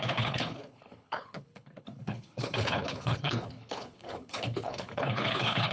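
Rapid clicking and rattling in three bursts from a hand wrench being worked back and forth on the centre bolt of a top-loading washing machine's pulsator. The pulsator is stuck fast after years of use without ever being removed.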